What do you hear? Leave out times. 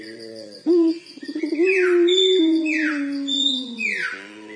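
Young puter pelung (a Barbary dove breed) cooing.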